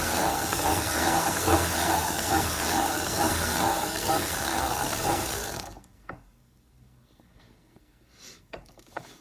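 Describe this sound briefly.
Foster Victoria vintage circular sock machine being hand-cranked, its needles clattering steadily through the cams as it knits round and round.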